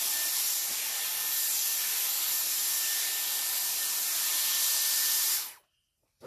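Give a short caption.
Dyson Airwrap hot-air styler blowing, a steady rush of air with a high whine.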